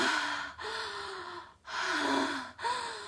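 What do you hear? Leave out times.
A person's voice gasping and breathing hard.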